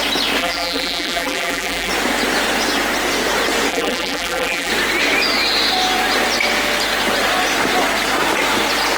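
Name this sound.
horse hooves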